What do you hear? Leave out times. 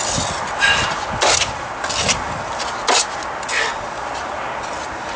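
Steel putty knife scraping and clicking as it spreads and smooths patching compound along a wooden stair tread. Irregular sharp clicks of the blade, about a dozen, with softer scraping strokes in between.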